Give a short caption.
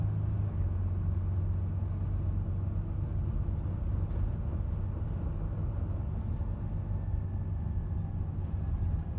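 Volvo B9TL double-decker bus heard from inside the passenger saloon: the diesel engine drones steadily.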